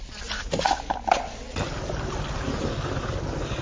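A few sharp knocks, then from about two seconds in a steady stream of water from a hose pouring into a plastic container as it fills.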